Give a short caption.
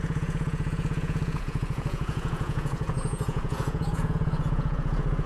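KTM RC 200's single-cylinder engine running steadily as the motorcycle rides over a rough dirt road.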